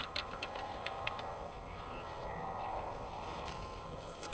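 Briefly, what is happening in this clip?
Scattered metallic clanks and knocks from an aluminium ladder being climbed with a small wind-turbine rotor in hand, over a steady rush of wind on the microphone.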